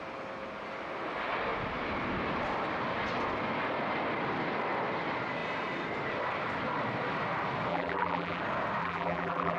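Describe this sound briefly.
Jet engines of a Boeing 777 airliner at takeoff thrust during its takeoff roll and climb-out.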